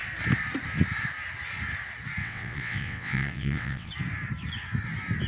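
Crows cawing repeatedly over one another, with short higher chirps from other birds.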